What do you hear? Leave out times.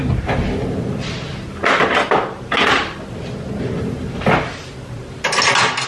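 Kitchen handling sounds: a string of knocks and clatters as dishes, a yogurt tub and utensils are set down on a counter, and a knife cutting kiwi against a wooden cutting board.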